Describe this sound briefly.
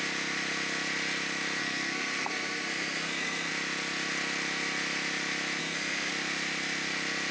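A small engine running steadily at a constant speed, with a few faint knocks now and then.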